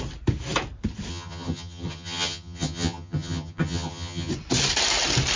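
Crinkling and rustling of a self-adhesive plastic label sleeve being peeled and pressed onto a cardboard box, with small taps and crackles throughout. A louder ripping rustle comes near the end, as the backing is pulled off and scrunched.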